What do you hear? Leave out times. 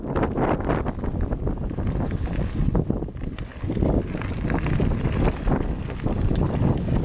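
Wind buffeting a GoPro Hero3+ microphone as a mountain bike rides along a gravel trail, with tyre crunch and bike rattle underneath. The wind noise rises and falls, dipping briefly a couple of times.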